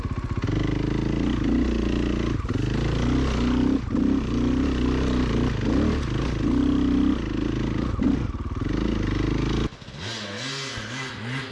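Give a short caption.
KTM dirt bike engine running close by, its revs rising and falling as it climbs a trail.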